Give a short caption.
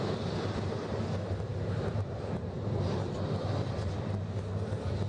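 Double-stack container well cars of a BNSF intermodal freight train rolling past at close range: a steady rumble and rattle of steel wheels on rail.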